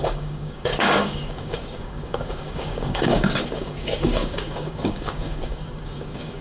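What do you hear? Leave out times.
Cardboard shipping box and its packing being handled and opened by hand: scattered clicks and rustles.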